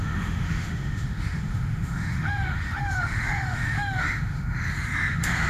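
Crows cawing: a run of about four evenly spaced caws a little over one and a half seconds in, then harsher, noisier caws near the end, over a steady low rumble.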